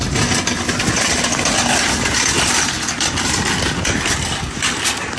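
Metal shopping cart with a man in it rolling fast over concrete, its wheels and wire basket rattling steadily, with sharp knocks now and then through the rattle.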